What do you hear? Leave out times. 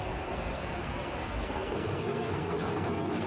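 A machine running steadily with a low rumble and a light rattling clatter.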